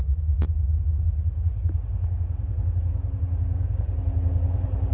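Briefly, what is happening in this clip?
TasRail diesel locomotive 2051 leading a coal train.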